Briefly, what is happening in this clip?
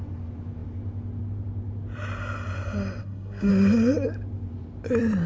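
A woman yawning: a breathy intake of breath.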